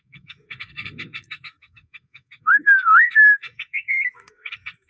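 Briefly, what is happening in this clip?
Rose-ringed parakeet calling: a few short whistles that glide up and down, the loudest sounds, over rapid repeated trains of clicky chirps.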